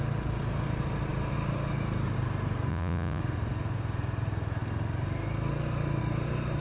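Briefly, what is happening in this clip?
Motorcycle engine running steadily while being ridden through traffic, its note rising and falling a little with the throttle.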